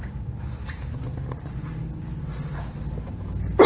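Low steady room hum with a few faint ticks, then a man clears his throat sharply near the end.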